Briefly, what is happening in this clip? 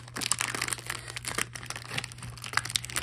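Thin clear plastic bags of game pieces (dice and plastic miniatures) crinkling as they are handled and squeezed.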